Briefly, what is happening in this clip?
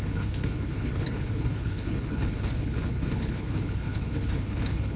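Semi truck's diesel engine idling, heard from inside the cab: a steady low rumble.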